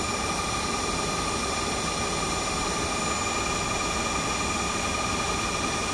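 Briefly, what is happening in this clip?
Tineco Floor One S5 wet-dry vacuum running its self-clean cycle on its dock: the suction motor and the spinning brush roll pull rinse water through into the dirty-water tank.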